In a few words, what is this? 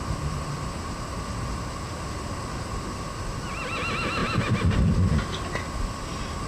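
horse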